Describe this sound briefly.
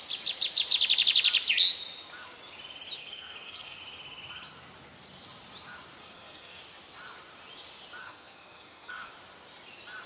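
Several birds chirping and singing.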